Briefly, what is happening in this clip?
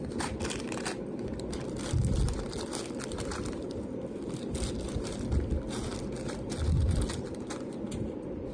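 Crinkly packaging handled in irregular bursts of crinkling and rustling, with a few sharp light clicks, over a steady low background hum.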